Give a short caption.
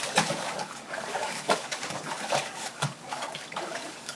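Water splashing and sloshing in a plastic kiddie pool as two small dogs wade and play in it, in irregular bursts with no steady rhythm.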